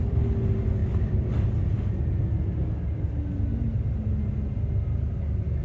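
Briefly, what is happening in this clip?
Interior running noise of an ADL Enviro400 MMC double-decker bus under way, with engine and road rumble. The engine note climbs steadily and drops back sharply a few times as the gearbox changes up, with occasional light rattles.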